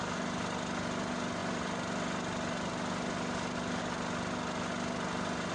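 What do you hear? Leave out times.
Cine film projector running: a steady motor hum with a fast mechanical whirr from the film transport, unchanged throughout.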